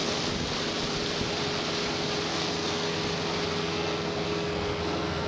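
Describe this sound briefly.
Motor cruiser's engine running steadily under way, a constant hum beneath a loud, even hiss of water rushing along the hull.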